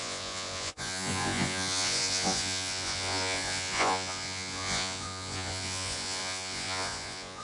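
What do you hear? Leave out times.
Chicken curry in coconut milk simmering in a clay pot: a steady hiss of bubbling and sizzling, broken by a few brief dropouts.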